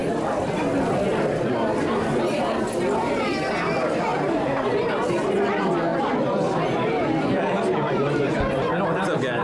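Steady chatter of many diners talking at once in a busy cafe, with overlapping voices and no single voice standing out.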